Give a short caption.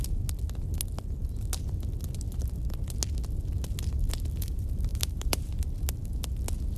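Wood fire crackling.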